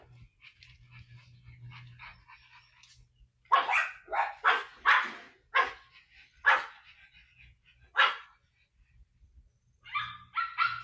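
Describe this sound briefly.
Dogs barking.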